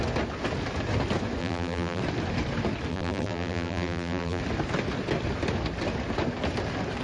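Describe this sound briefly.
Large hailstones pelting parked cars and the gravel ground in a heavy hailstorm: a dense, unbroken clatter of countless small impacts, with sharper individual hits standing out throughout.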